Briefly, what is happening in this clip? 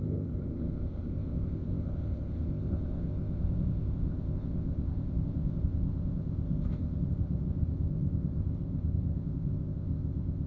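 Jet airliner heard from inside the cabin beside the wing.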